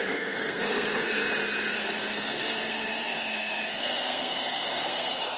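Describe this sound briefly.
Electric ducted fan of an FMS F-16 80 mm EDF jet whining over a rush of air.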